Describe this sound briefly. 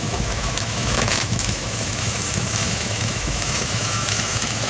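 Mussels in their half-shells, topped with scallion oil, sizzling on a wire grill over a wood fire: a steady hiss with scattered sharp pops and crackles.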